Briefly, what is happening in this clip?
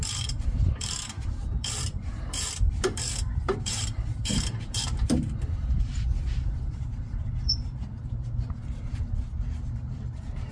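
Socket ratchet clicking in a run of short strokes as a rear brake caliper bracket bolt, already broken loose, is backed out.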